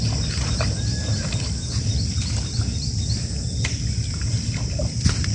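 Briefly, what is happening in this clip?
Insects trilling steadily in a high continuous band.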